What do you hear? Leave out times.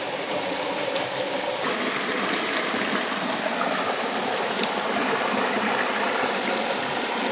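Shallow river water flowing and rippling over stones, a steady rushing burble.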